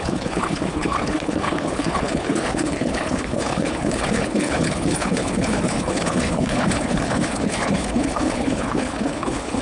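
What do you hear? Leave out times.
Hoofbeats of two trotters pulling sulkies at speed on a sand track.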